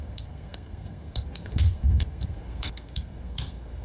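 Hard plastic model-kit parts of a Gunpla arm being handled and pressed together: a string of about ten sharp clicks, the loudest a little before halfway, some with a dull knock beneath them. The sound cuts off abruptly near the end.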